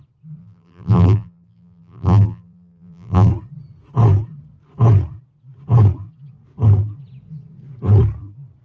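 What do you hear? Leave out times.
Male lion roaring: three long, deep moaning roars, each falling in pitch.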